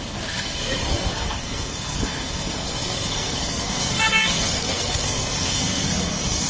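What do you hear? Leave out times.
Busy road traffic: the engines of auto-rickshaws and other vehicles run steadily, with short, high vehicle-horn toots sounding several times, and people talking in the street.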